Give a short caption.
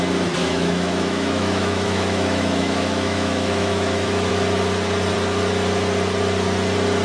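A few clicks.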